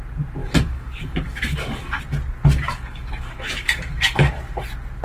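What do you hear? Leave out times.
Gloved hands handling a cardboard collector box and its foam insert: scattered soft knocks, taps and rustles.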